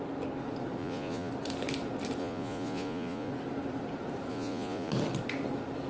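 Close-up eating sounds: chewing and small clicks and taps of a fork against a plastic sushi tray, with one sharper tap about five seconds in, over a steady low hum.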